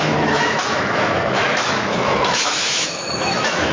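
Ghost train ride car rattling and clattering along its track, with many sharp knocks and a short loud hiss about two and a half seconds in.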